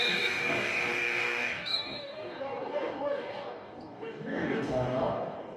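Gym scoreboard horn sounding one steady, loud blast for about two seconds and then cutting off, signalling a stoppage in play. Voices and court noise follow in the large, echoing gym.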